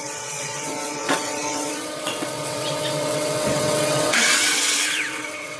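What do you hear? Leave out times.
Ryobi sliding miter saw running with a steady motor whine.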